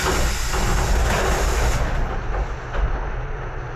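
Sudden loud rush of compressed air venting from a standing 811 series electric train, starting just after the start and stopping abruptly after about two seconds, with a low rumble that fades after it.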